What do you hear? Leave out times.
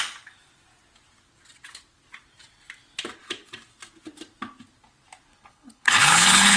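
A few small clicks and knocks.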